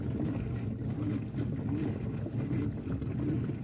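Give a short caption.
Brastemp Vantage 8.5 kg high-efficiency top-load washer running its wash action on a load of jeans: a steady low motor hum with wet clothes and water churning in the basket.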